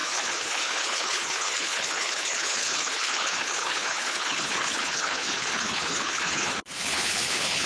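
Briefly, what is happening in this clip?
Steady rushing hiss of heavy rain and floodwater running across a road.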